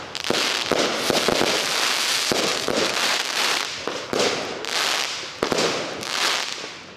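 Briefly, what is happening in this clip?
Consumer aerial fireworks firing shot after shot in quick succession: launch thumps and bursts overlapping with dense crackling.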